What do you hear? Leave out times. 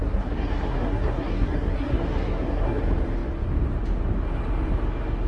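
Ferry's engines and machinery running: a steady low rumble with a constant hum.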